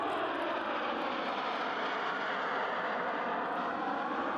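Formation of jet trainer aircraft flying past, a loud, steady jet noise whose tone sweeps slowly down and back up as they pass.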